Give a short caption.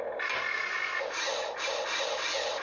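Huina 1592 RC toy excavator at work: its electric motors and plastic gears whir as the boom and arm move, over the toy's simulated engine sound from its speaker.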